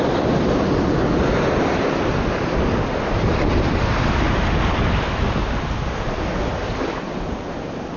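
Sea surf surging and washing over rocks at the shoreline, a loud continuous rush that eases off near the end, with wind buffeting the microphone.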